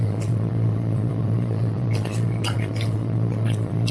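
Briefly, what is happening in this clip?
A person biting into and chewing crispy fried chicken nuggets and wings, with many short crunches and wet mouth clicks at irregular intervals. A steady low hum runs underneath.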